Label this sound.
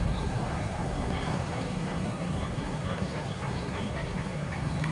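bird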